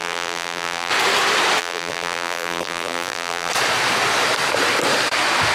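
Steady rush of river water, an even noise with no rhythm, with a few short sharp clicks in the second half.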